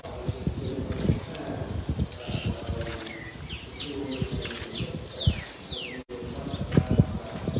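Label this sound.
birds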